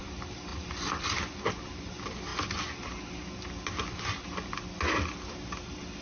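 Knife slicing cooked bacon on a plastic cutting board: irregular sharp knocks of the blade hitting the board, the loudest about four and a half seconds in.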